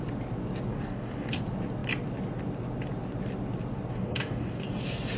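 Bites and chewing of crispy fried chicken close to the microphone, with sharp crunches about one and a half, two and four and a half seconds in.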